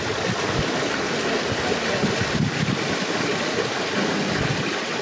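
Water from a stone wall fountain's spout splashing steadily, with a few soft low knocks.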